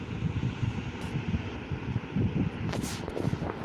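Steady low background rumble with a faint hiss, and two short sharp clicks near the end.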